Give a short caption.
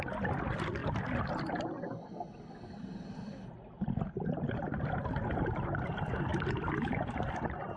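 Scuba diver breathing underwater through a regulator, about five breaths in a row. Each inhale is a thin hiss, sometimes with a faint whistle.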